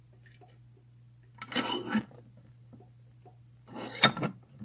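Handling noise from a padlock clamped in a bench vise and the steel picks and tension tool working it, just after the lock has been picked open: a brief rustle nearly two seconds in, and a sharp click about four seconds in.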